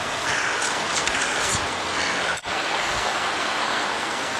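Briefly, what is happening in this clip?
Steady rush of a river's flowing water.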